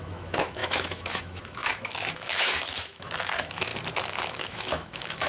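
Toy packaging being opened by hand: a cardboard box tipped open and a clear plastic bag of parts crinkled and handled, a fast irregular run of crackles and rustles, loudest about halfway through.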